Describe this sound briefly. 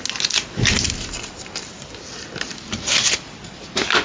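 Trading cards and foil pack wrappers being handled: crinkling and tearing of wrapper.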